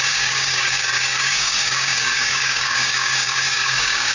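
Dspiae ES-A cordless reciprocating sander running steadily at full speed, its small sanding foot scrubbing paint on a plastic model fuselage.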